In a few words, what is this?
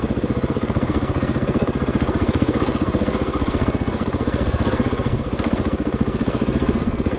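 motorcycle engine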